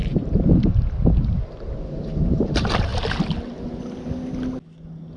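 Wind buffeting the microphone, then a short splash about three seconds in as a caught bass is dropped back into the lake.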